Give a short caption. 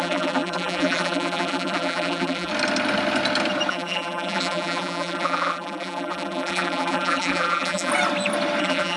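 Robo R1+ 3D printer at work printing in red ABS: the stepper motors whir as the print head travels, over a steady whine.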